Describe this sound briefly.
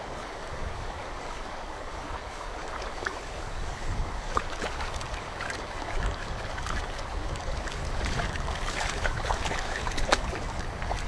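Water splashing and sloshing close by as a hooked brown trout is played at the surface near the shore rocks, with scattered short splashes.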